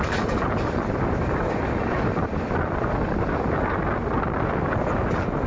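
Steady running noise of the Gorakhpur Superfast Express passenger train on the move, an even rushing rumble heard from on board, with wind on the microphone.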